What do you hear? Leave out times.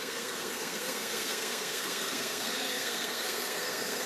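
Kubota ER470 four-row combine harvester's diesel engine and cutting machinery running as it harvests flattened rice, growing steadily louder as it approaches.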